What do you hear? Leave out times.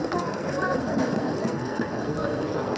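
Outdoor crowd murmur: scattered voices of spectators talking at the ringside, with a few faint knocks.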